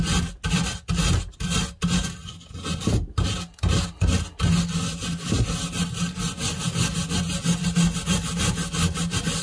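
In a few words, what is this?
wire brush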